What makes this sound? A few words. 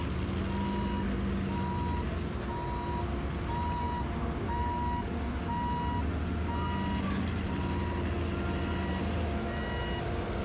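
backup alarm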